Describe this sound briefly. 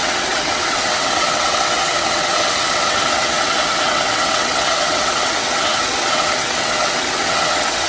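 Handheld hair dryer running steadily, a rush of air with a steady whine in it, drying freshly applied chalk paste. Its loudness dips slightly now and then as it is moved over the board.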